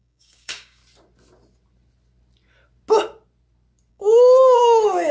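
A high-pitched voice sounding out the word 'boil': a short 'b' about three seconds in, then a long, drawn-out 'oi' near the end that rises and then falls in pitch.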